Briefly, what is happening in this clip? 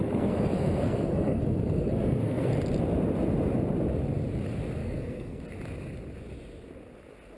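Wind buffeting an action camera's microphone as a skier runs down a groomed slope, with the skis running over the snow.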